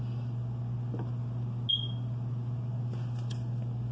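A smoke alarm gives a single short high chirp about two seconds in, the low-battery warning of a detector whose batteries need replacing. Underneath runs a steady low hum, with faint clicks of tarot cards being handled on the table.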